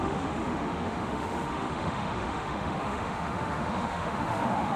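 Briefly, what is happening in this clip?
Southwest Boeing 737's jet engines running as it rolls down the runway.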